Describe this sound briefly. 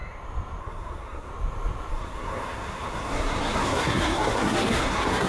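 An ABTR ER1 electric multiple-unit train passing along the track.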